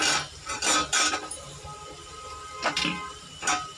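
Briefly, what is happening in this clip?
Steel kitchen utensils clinking and clanking against metal pans and dishes, about seven irregular knocks, some leaving a short metallic ring. Under them, the faint sizzle of onions and whole spices frying in oil in the kadhai.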